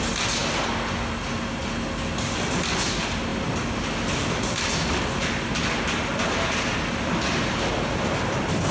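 Iowa Precision coil-fed sheet-metal duct line running: a steady mechanical rumble with sharp metallic knocks every second or two, and a heavier thump near the end.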